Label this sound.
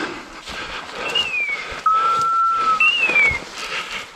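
beeper collar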